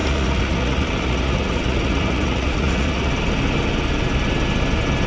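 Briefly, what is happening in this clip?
Helicopter cabin noise in flight.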